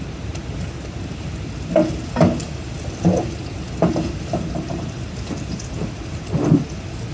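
Cooking spoon stirring in a pot on the stove, knocking and scraping against the pot about six times with short ringing clacks, the first, about one and a half seconds in, the loudest.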